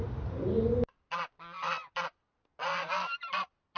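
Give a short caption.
Domestic geese honking.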